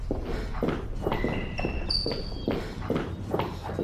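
Footsteps of people walking at a brisk pace, about three steps a second, with a few brief high tones around the middle.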